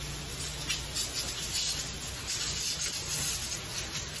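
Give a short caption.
Granular homemade deer mineral mix (salts, dicalcium phosphate, dried molasses) pouring from a plastic canister onto bare dirt.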